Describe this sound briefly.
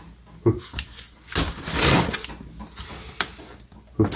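Knife cutting the packing tape on a cardboard shipping box.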